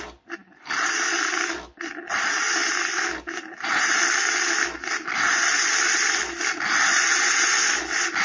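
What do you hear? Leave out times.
De'Longhi Nespresso Lattissima Plus running its milk-frother clean cycle: steam and hot water blow out of the frothing nozzle into a glass mug, flushing out milk residue.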